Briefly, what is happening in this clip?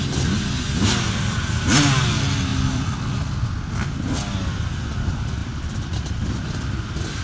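Several motocross bikes running at the starting gate, close up the rider's own Suzuki RM250 two-stroke, with occasional blips of the throttle and clicks.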